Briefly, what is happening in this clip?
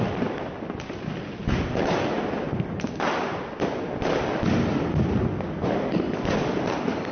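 Fireworks going off in quick succession.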